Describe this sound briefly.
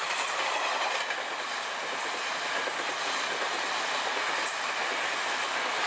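Taiwan Railways E1000-series Tze-Chiang express passenger cars passing close by: wheels clattering over the rail joints.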